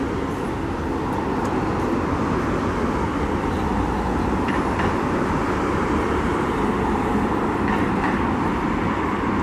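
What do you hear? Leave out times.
Steady vehicle noise: an even, continuous rumble with a hiss above it and a few faint ticks.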